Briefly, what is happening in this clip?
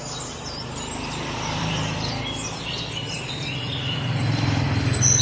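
Background ambience: birds chirping.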